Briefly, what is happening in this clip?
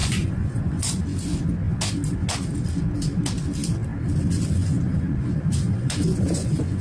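Flower stems and leaves being handled and pushed into a glass vase: scattered small clicks and taps.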